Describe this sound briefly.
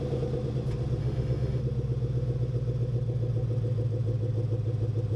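Ford Mustang GT's 5.0 Coyote V8 starting up.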